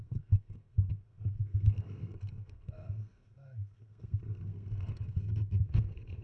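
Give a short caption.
Muffled talking buried under heavy rubbing and knocking on the microphone as a body-worn action camera is handled and moved around.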